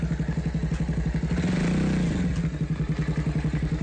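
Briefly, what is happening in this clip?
Motorcycle engine running close by with a steady, even pulse, swelling briefly a few times as it is revved to get the bike up a muddy slope out of a stream.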